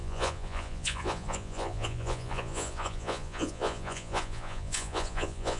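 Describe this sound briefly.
Person chewing a mouthful of spicy pork rib stew and rice noodles close to the microphone.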